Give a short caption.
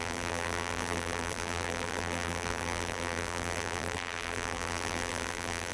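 Hydraulic power pack of an 800 mm-stroke hydraulic pusher running steadily, its electric motor and pump giving a constant hum while the cylinders stroke in and out.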